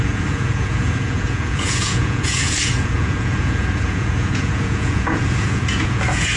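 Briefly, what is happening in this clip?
A steel chocolate scraper knocking and scraping against an upturned polycarbonate bonbon mould as excess white chocolate is cleared from it while shelling: a few sharp knocks.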